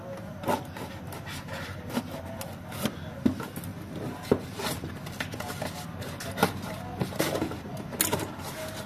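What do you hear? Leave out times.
Phone packaging being handled: the cardboard box, paper inserts and bubble wrap rustle and crinkle.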